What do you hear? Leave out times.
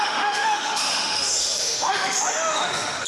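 Game sound from an indoor basketball court: a basketball bouncing on the hardwood floor, short sneaker squeaks and players calling out, echoing in a large gym.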